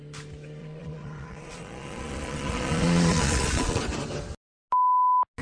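Sport motorcycle engine held at steady revs, growing louder as the bike comes through the corner and passes with a rush. Then the sound cuts out and a short, high, pure beep is heard, like an edited-in bleep.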